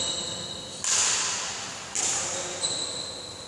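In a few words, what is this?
badminton racket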